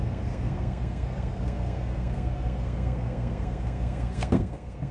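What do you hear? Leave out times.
Boat engine running steadily with a low hum.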